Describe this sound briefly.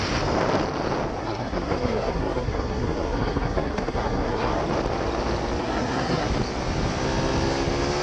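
Ducati Multistrada's V-twin engine under hard acceleration.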